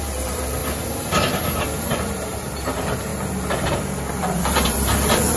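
Caterpillar 930K wheel loader's diesel engine running under load as it pushes snow with its plow blade, with repeated clanks and knocks from the blade and machine. It gets louder about four and a half seconds in as the loader comes close.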